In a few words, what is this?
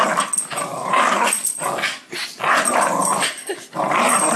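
dog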